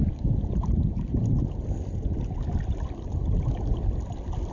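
Wind buffeting the microphone in gusts, a low uneven rumble.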